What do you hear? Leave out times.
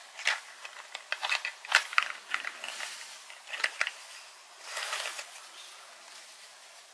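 Small cardboard spark plug boxes being handled among other parts in a carton: faint, irregular light clicks, taps and crinkling rustles.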